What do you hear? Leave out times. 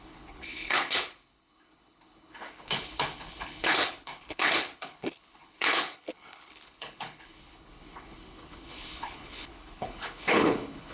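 Nail gun driving nails into wooden boards.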